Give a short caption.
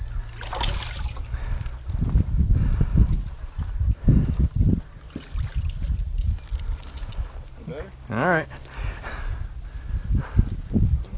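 Water sloshing and splashing in a shallow plastic tub as a dog stands in it and a hand scoops and rubs water over its coat.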